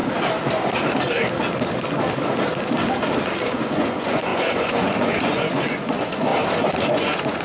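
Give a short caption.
Running noise of a passenger train heard from inside a moving coach: the wheels rumble steadily on the track, with frequent irregular clicks from the rails.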